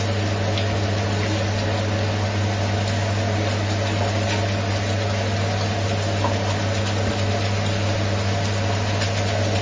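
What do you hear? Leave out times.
Thick onion-tomato masala gravy simmering in a pan, with faint scattered crackles from its bubbling, under a steady low hum.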